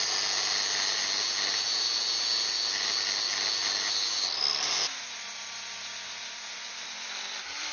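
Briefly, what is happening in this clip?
Angle grinder grinding down a hardfacing weld on a steel power hammer die.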